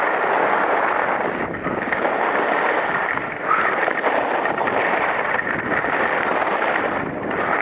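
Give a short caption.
Skis sliding over snow while wind rushes over the action camera's microphone.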